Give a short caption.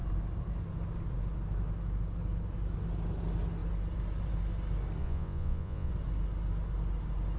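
A semi-truck's diesel engine running steadily at low speed, heard from inside the cab.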